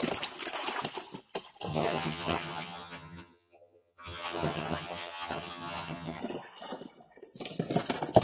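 Water splashing and slapping as live fish thrash in a net in shallow water and are grabbed by hand and dropped into a plastic bucket. There is a short break about three and a half seconds in.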